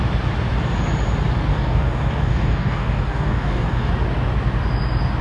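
Class 158 diesel multiple unit's underfloor diesel engines running, a steady low rumble as the train approaches slowly.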